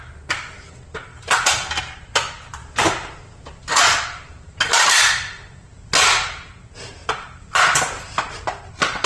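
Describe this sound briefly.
A Chrysler 300B model car being crushed under a block-heeled sandal.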